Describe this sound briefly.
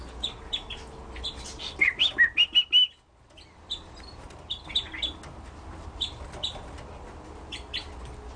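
Caged red-billed leiothrix (Pekin robins) giving short, high chirping calls scattered throughout.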